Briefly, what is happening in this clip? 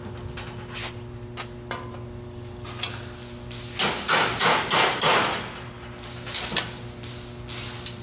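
Hand hammer striking the steel exhaust pipe and flange clamped in a bench vise: several quick flurries of metal-on-metal blows with pauses between, over a steady low hum.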